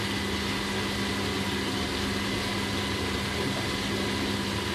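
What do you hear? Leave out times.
Household washing machine running: a steady motor hum with a thin high tone.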